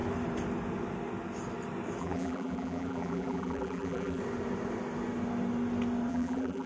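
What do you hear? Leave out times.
CNC plasma cutting machine with its Huayuan LGK-200 IGBT air plasma power source running.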